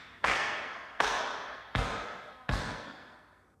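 Tap shoes' metal taps striking a wooden studio floor: four evenly spaced, slow strikes, each ringing out before the next.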